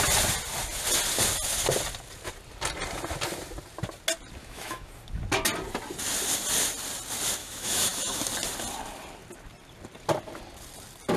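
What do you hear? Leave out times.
Rubbish being rummaged through by hand: plastic bags and paper rustling and crinkling, with scattered sharp clicks and knocks of items being handled.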